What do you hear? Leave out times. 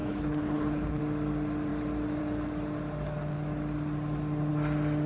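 Diesel engines of an offshore crew transfer vessel running steadily as it passes close by: a continuous hum with several steady pitched tones over a rushing noise, broken by a few abrupt cuts.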